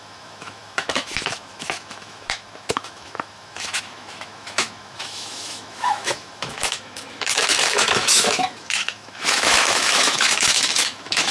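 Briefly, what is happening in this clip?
Plastic wrapping crinkling in two rustling bursts as a motherboard is lifted out of its packaging, among scattered clicks and taps of hardware being handled.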